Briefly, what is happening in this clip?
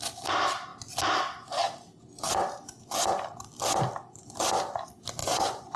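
A forged chef's knife dicing an onion on a plastic cutting board: repeated crunchy cuts through the onion layers, each ending in a tap of the blade on the board.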